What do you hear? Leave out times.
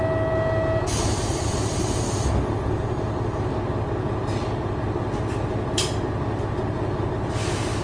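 JR Shikoku 1000 series diesel railcar idling.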